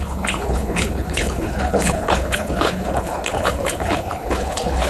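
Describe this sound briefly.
Close-up eating sounds: wet chewing and mouth clicks, with fingers mashing rice and curry against a metal plate. Irregular short smacks and clicks come throughout, over a steady low hum.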